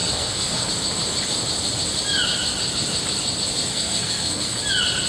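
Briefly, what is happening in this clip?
Tropical rainforest insect chorus, a steady high-pitched buzzing and trilling.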